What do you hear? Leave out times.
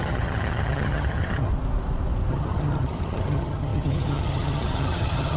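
Outdoor street sound: road traffic running past with a heavy low rumble and indistinct voices.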